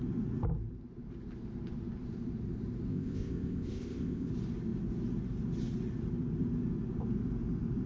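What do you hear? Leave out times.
Propane turkey-fryer burner running steadily under a steel disco wok: a low, even rumble.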